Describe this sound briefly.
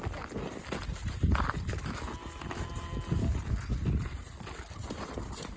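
Footsteps on packed snow and straw: people's boots and a dairy cow's hooves walking along in an irregular run of steps.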